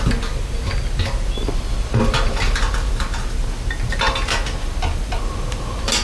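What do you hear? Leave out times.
Scattered metal clicks and clinks of vice grips working the nut on a well pump's braided pressure hose fitting as it is tightened: a few separate sharp clicks.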